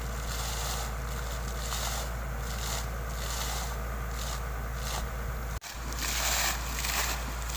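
Water gushing and splashing out of the open top of a borehole pipe fed by a solar-powered pump. It comes in surges a little more than once a second over a steady low rumble, and grows louder about five and a half seconds in.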